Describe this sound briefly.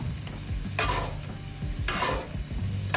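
Spoon basting a breaded chicken cutlet in a cast-iron skillet of sizzling pan sauce.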